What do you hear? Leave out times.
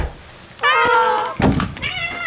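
Domestic cat meowing several times in greeting: short calls that rise and fall.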